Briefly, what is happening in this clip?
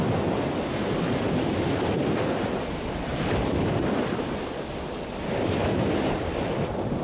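Ocean surf: waves breaking and washing up the beach.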